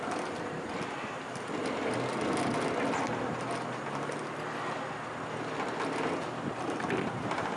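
Railway turntable rotating with a steam locomotive aboard: a steady rumbling, grinding run of its wheels on the rails, with a faint low hum underneath and a few small clicks.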